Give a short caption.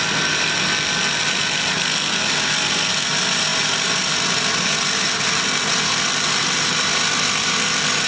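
Hyd-Mech S-23A horizontal band saw running steadily, its blade feeding down through a rectangular steel tube as it cuts.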